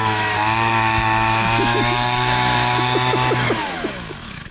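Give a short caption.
Handheld leaf blower running steadily as it blows air into a campfire.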